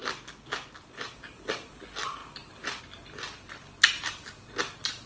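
Close-up crunchy chewing of a raw leek stalk, a short crunch about twice a second, with a sharper crack about three and a half seconds in and a louder crunch near the end.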